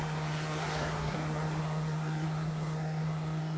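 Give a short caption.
Lamborghini Gallardo's V10 engine running at a steady pitch while cruising, heard from inside the cabin, with road and tyre noise.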